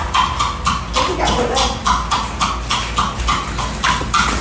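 Wooden pestle pounding peanuts in a bowl: a steady run of short knocks, about three to four a second.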